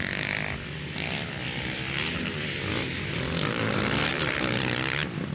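Honda CRF-class single-cylinder four-stroke dirt bikes revving up and down as they ride through a turn, the engine pitch rising and falling with throttle and gear changes. It grows louder about four seconds in, then drops off sharply about a second later.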